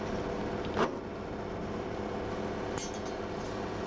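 Belt polishing machine (Pliestbock) running with a steady hum as scissor eyes are polished on its abrasive belt; a sharp clink of metal about a second in and a brief high scraping near three seconds in.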